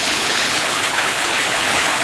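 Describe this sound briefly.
Heavy shower of hail mixed with rain falling: a steady, even hiss with no let-up.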